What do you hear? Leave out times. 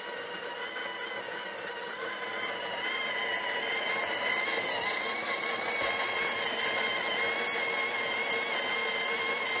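The built-in conical burr grinder of a Breville Barista Touch Impress espresso machine grinding coffee into the portafilter: a steady motor whir with a slightly wavering pitch. The grind runs on a timer that sets the dose.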